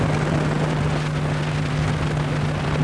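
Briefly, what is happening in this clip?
Steady hiss over an even low hum.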